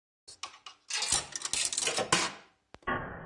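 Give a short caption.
A coin dropping through the coin mechanism of a Hemauer Miniatur de luxe jukebox, rattling and clinking on metal and clicking the contact for the credit unit.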